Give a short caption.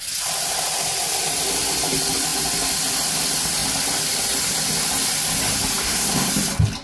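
Dry ukwa (African breadfruit) seeds poured from a plastic bag into a glass bowl.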